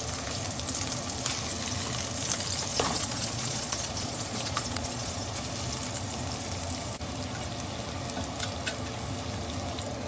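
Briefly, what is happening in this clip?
Hamburg steak patties sizzling in hot oil in a nonstick frying pan.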